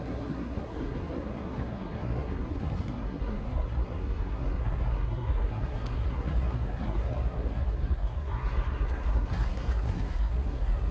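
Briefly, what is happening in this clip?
Wind rushing and buffeting over an action camera's microphone on a moving bicycle, with a steady low rumble of road and traffic noise.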